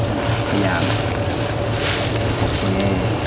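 A steady low hum under faint background voices, with a couple of brief soft rustles, as from movement in the undergrowth.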